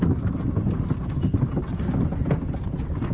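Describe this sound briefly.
Sportfishing boat underway: a steady low engine drone under wind and water noise, with frequent small knocks and clatter throughout.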